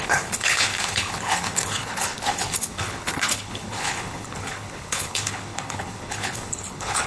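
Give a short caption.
Britannia Marigold biscuits being snapped into pieces by hand: a string of short, irregular crisp cracks, with pieces clinking against a steel bowl.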